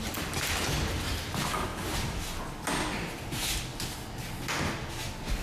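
Footsteps on a hard tile floor, about one step a second, the loudest a little over two and a half seconds in.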